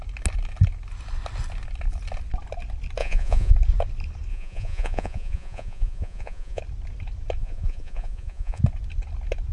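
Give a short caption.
Underwater river ambience heard through a diver's camera: a steady low rumble with scattered small clicks and crackles, and a few brief swells of noise.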